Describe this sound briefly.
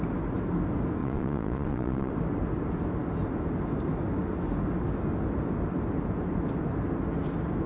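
Steady cabin noise inside an Airbus A321 in flight: engine and airflow noise, deep and even, unchanging throughout.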